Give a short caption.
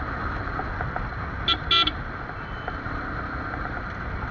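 Yamaha R15 V3 motorcycle ridden at a steady cruise, its engine and road noise under heavy wind rush on an action camera's microphone.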